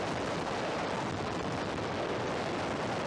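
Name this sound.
wind noise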